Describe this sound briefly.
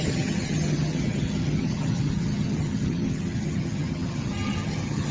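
Road traffic of cars and motorcycles passing on an adjacent multi-lane road, a steady engine and tyre drone.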